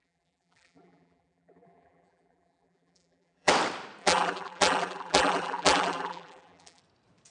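A five-shot rapid-fire series from a .22 Short rapid-fire pistol, the shots about half a second apart, each followed by a ringing echo in the indoor range.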